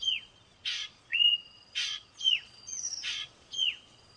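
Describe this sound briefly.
Several wild birds calling and singing.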